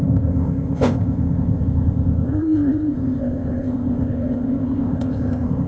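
Boat engine running steadily with a low, even drone. A second, slightly higher tone joins about two and a half seconds in and drops away near the end, with a couple of faint clicks over the top.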